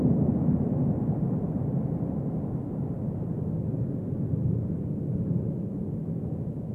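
1934 Siemens electric subway train running away down the tunnel, its low rumble fading steadily as it goes.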